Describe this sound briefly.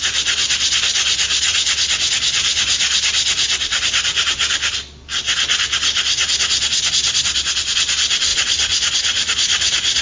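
Fine 120-grit sandpaper rubbed rapidly against the cane of a hand-made clarinet reed on a glass plate, thinning one side of the reed.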